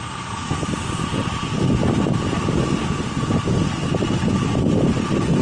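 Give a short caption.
Small narrow-gauge steam locomotive working slowly.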